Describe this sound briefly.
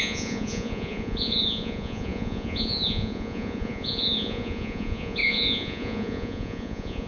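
Honey bees buzzing around flowers, a steady low hum.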